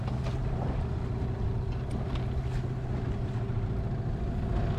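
Dinghy outboard motor running steadily under way, a constant low hum.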